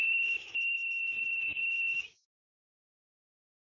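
A high, steady whistle tone heard over a voice-chat connection, lasting a little over two seconds with a brief dip near the start, then cutting off suddenly.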